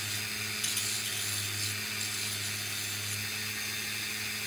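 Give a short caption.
Electric grinding wheel on a motor-driven spindle running steadily, with the teeth of a large steel truck gear held against it and ground: a constant motor hum under a dense grinding hiss.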